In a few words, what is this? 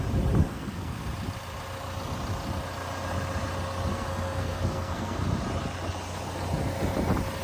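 excavator engine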